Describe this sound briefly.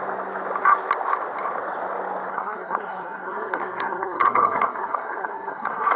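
Shallow stream running over a stony riffle, a steady rushing, with scattered sharp clicks and scrapes of footsteps and handling on the gravel bank.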